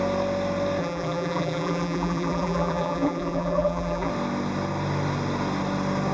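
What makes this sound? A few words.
small engine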